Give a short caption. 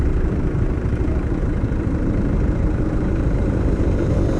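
Road traffic with a low, steady engine rumble.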